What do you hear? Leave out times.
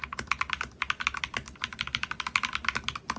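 Rapid, continuous typing on a GK64XS mechanical keyboard with lubed Glorious Panda tactile switches, a foam-modded brass plate, a foam-modded bamboo case and PBT Cherry-profile keycaps. The keystrokes run close together.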